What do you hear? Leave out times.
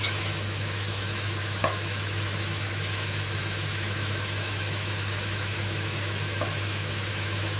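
Chicken pieces sizzling as they brown in a pot, stirred with a utensil that now and then clicks against the pot.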